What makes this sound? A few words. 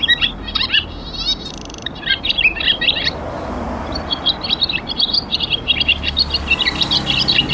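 songbird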